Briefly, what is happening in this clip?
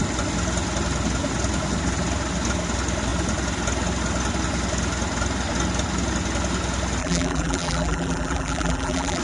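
Tractor engine idling steadily close by.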